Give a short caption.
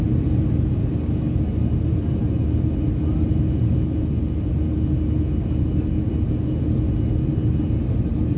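Jet airliner's engines heard inside the cabin during the climb after takeoff: a loud, steady low rumble with a constant hum.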